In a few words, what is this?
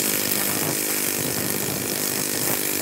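lawn mower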